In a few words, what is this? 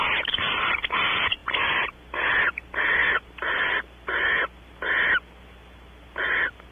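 barn owl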